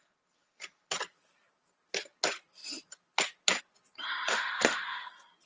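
A deck of oracle cards being handled and shuffled: scattered light clicks and taps of the cards, then a short rushing shuffle about four seconds in that lasts just over a second.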